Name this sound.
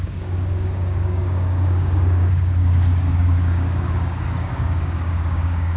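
car engine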